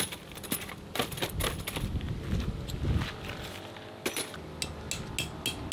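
Sharp knocks and clicks from camping gear being handled: a folding camp chair and a tent groundsheet. A few scattered knocks give way, a little past halfway, to a regular tapping at about three to four a second.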